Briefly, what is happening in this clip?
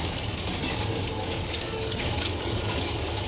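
Passenger train running at speed, heard inside the carriage: a steady low rumble with light rattling and the clicking of wheels over the rail joints.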